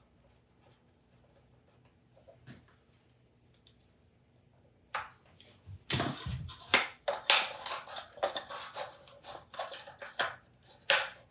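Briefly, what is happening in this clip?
Handling noise at a workbench.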